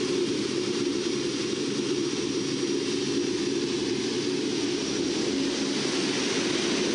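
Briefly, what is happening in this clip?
Steady drone of a Lockheed C-130T Hercules's four turboprop engines heard inside the cabin, a dense mix of low engine tones and propeller and airflow noise.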